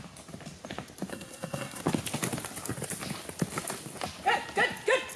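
Hoofbeats of a running horse: a quick, uneven patter of hoof strikes on the ground. A few short high calls come near the end.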